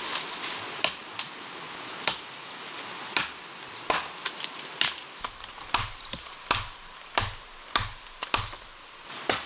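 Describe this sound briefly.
Wooden sticks and branches being chopped and snapped.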